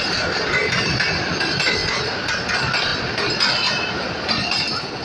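Passenger train coaches passing at speed: steel wheels clattering on the rails with rapid metallic clinks and high squealing rings. The sound eases off near the end as the last coach goes by.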